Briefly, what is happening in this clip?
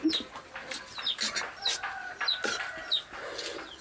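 Chickens clucking now and then, amid many short sharp clicks and brief high chirps.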